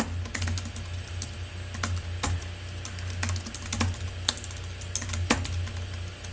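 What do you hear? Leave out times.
Typing on a computer keyboard.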